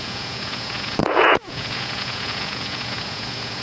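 Steady hiss of the aircraft's intercom and radio audio, broken about a second in by a loud half-second burst of radio static that cuts off abruptly, as a transmission is keyed and dropped.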